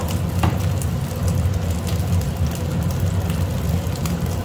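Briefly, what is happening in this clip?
Thin slices of soy-marinated beef sizzling and crackling steadily in butter in a non-stick frying pan.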